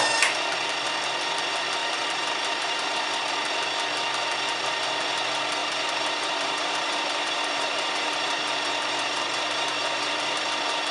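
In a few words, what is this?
lathe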